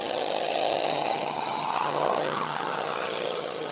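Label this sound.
engine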